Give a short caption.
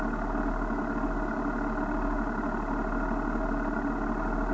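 Vehicle engine idling steadily.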